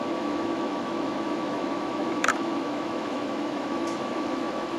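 Steady workshop hum and hiss with a faint high tone, broken once by a sharp click a little under two and a half seconds in.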